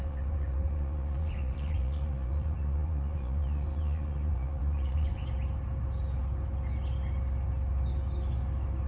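Van air conditioner running with its compressor on: a steady low hum with a faint constant tone in it. Birds chirp over it in short, high calls, several in quick succession in the middle.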